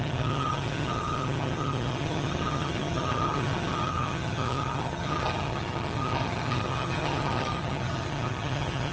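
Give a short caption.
Diesel engines of a dump truck and an asphalt roller running steadily.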